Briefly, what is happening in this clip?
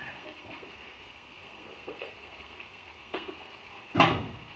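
Metal scraping and small knocks as a steel bar is worked up under a Triumph TR6's jammed bonnet catch.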